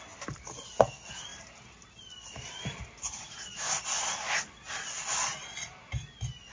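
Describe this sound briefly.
Hands kneading shaggy flour-and-water dough in a stainless steel mixing bowl: dough and palms rubbing and scraping against the metal in uneven bursts, with light knocks of the bowl.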